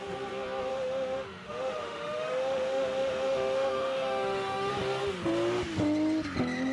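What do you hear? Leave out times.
BMW E36 doing a burnout and donuts.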